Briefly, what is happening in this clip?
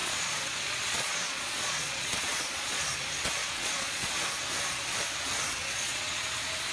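Small hand-held grinder running against aluminium sheet, giving a steady hissing rasp. Its motor whine wavers and dips again and again as the load changes.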